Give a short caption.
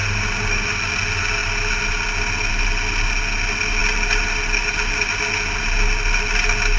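Race car engine heard from inside the cockpit, running steadily at low revs while the car rolls slowly.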